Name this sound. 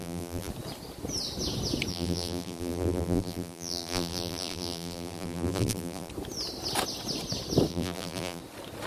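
animal call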